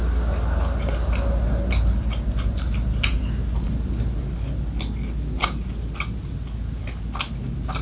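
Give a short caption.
Close, wet chewing and biting sounds of a person eating rice with bamboo-shoot vegetable, with scattered short clicks of a metal spoon against the bowl and a steady low hum underneath.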